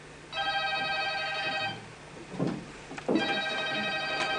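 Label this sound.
telephone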